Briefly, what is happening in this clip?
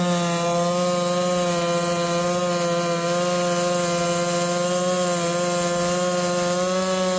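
Holzfforma G660 two-stroke chainsaw (a Stihl MS660 clone) running at full throttle on a chainsaw mill, ripping a lengthwise cut through eastern red cedar.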